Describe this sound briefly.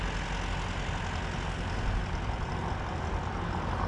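Street traffic.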